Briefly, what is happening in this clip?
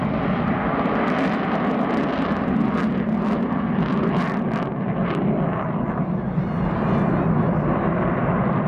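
Jet noise from a Dassault Rafale fighter flying a display.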